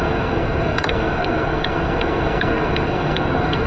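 Turn-signal flasher ticking evenly, about two and a half ticks a second, starting with a click about a second in. Underneath is a steady drone of engine and road noise inside the cab.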